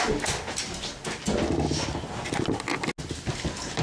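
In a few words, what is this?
dog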